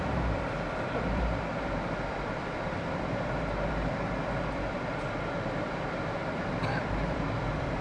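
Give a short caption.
Vehicle engine running and road noise heard from inside the cabin while it drives slowly on a rough road, with an uneven low rumble.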